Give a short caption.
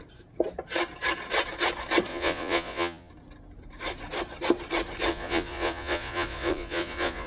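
A raw potato grated on the coarse side of a metal box grater.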